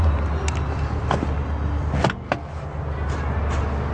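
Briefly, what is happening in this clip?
A car engine idling as a steady low hum.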